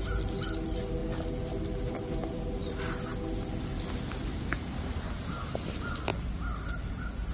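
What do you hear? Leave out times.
Steady high-pitched drone of insects.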